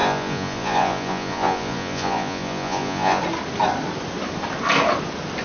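Light, irregular clicks and taps of small tools and metal parts being handled on a wooden workbench, with one sharper click about four and a half seconds in.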